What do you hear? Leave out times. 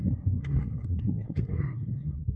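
Small plastic penny-style skateboard rolling on a concrete sidewalk.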